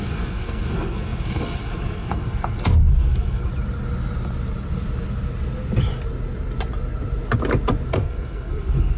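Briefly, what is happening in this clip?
Mercedes-Benz 380 SL's 3.8-litre V8 idling, heard from inside the cabin.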